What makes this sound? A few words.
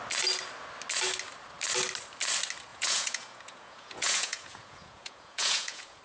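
airsoft pistol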